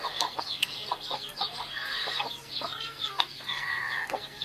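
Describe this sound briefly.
Village chickens clucking on and off over a constant chatter of high chirps.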